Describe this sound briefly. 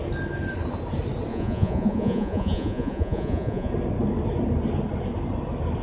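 Steady low rumble inside a moving RTS city bus.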